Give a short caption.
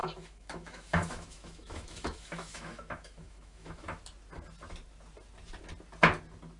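Hard plastic parts of a floor fan's stand and cross-shaped base knocking and clattering as they are fitted together and handled. The knocks are scattered.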